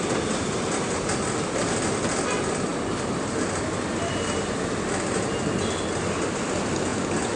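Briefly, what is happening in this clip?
Steady ride noise inside a moving city bus: engine running, with body rattle and road noise.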